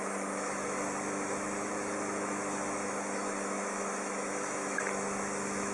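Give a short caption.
Honeybee swarm buzzing: a steady, even hum.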